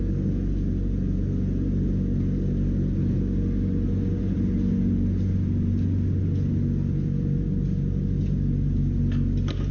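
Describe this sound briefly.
An electric motor running with a steady low hum.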